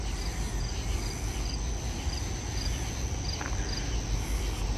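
Cricket chirping in a steady rhythm, about two short high chirps a second, over a low steady rumble.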